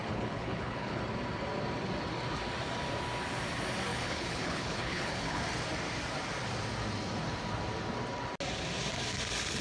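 N scale model train running past at close range: a steady rolling hiss of small metal wheels on the rails, with a faint thin whine. After a brief break about eight and a half seconds in it comes back louder and brighter as the passenger cars pass right by.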